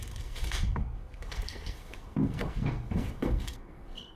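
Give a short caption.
Handling noises in an empty van.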